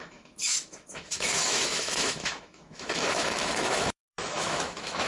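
Brown kraft wrapping paper being torn and crumpled off a wooden picture frame, making rustling, tearing noise in several spells. The sound cuts out completely for a moment about four seconds in.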